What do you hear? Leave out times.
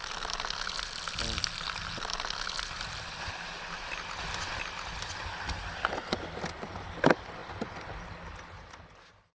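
Water pouring steadily into the plastic tray of a self-heating hot pot over the vegetables and spice paste.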